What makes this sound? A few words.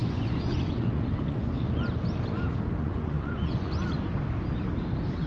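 bird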